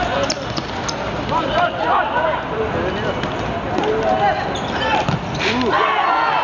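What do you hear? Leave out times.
Players calling and shouting on a hard-surfaced football court, with a few sharp thuds of the ball being kicked and bouncing on the concrete.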